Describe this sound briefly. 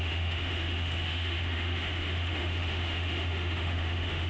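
Heavy diesel engines of an O&K RH120-C hydraulic face shovel and Caterpillar haul trucks running together.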